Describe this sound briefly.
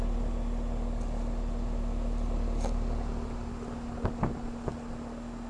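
Outdoor unit of a 1988 Heil heat pump running with a steady low hum and a held tone.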